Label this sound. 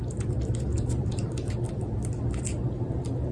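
clicks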